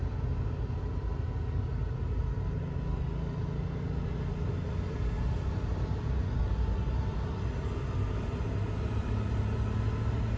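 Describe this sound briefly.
1988 Porsche 911 Turbo's turbocharged air-cooled flat-six under way, heard from inside the cabin with road noise. The engine note rises and falls with speed.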